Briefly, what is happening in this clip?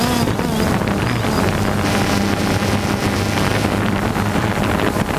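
DJI Phantom 2 quadcopter's motors and propellers buzzing in flight, heard from the camera slung beneath it: a steady hum whose pitch wavers as the motors change speed. Wind rushes over the microphone.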